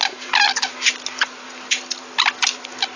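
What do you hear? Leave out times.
Sipping and slurping of brewed coffee from small tasting cups: about a dozen short, sharp clicks and small wet slurps spaced irregularly, over a faint steady hum.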